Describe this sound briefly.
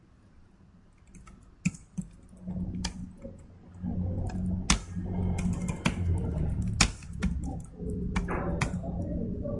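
Computer keyboard typing.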